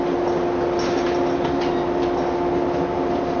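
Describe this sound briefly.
Shinano Railway 115 series electric train standing at the platform before departure, its onboard equipment giving a steady electrical hum.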